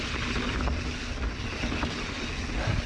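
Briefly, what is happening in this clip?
Wind rumbling on a GoPro action camera's microphone, mixed with a mountain bike's tyres rolling fast over a dry dirt trail during a downhill run.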